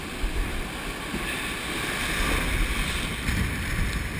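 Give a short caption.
Ocean surf washing and foaming around a wading angler, with wind buffeting the microphone.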